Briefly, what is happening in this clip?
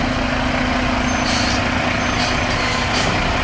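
Mack MRU garbage truck with a Heil front-loader body running and maneuvering, with repeated short air-brake hisses.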